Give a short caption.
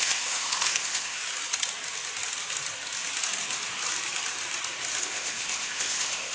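N-gauge model train running on the layout track: a rapid, dense clicking of the wheels over the rail joints over a steady rolling hiss.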